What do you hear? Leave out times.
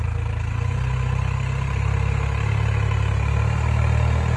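Tractor diesel engine running hard as it pulls a loaded trolley, under enough load to lift the tractor's front wheels off the ground.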